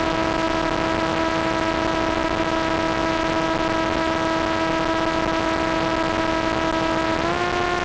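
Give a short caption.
Stock electric motor and propeller of a Volantex Ranger EX RC plane in flight. A low hum while the plane glides on idle throttle.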